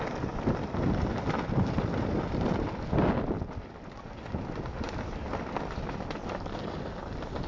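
Wind buffeting a mobile phone's microphone outdoors: a loud, rough rumble that eases a little about three and a half seconds in.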